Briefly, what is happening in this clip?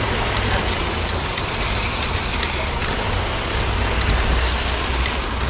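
Wind buffeting the microphone, a fluctuating low rumble over a steady background hiss like distant traffic.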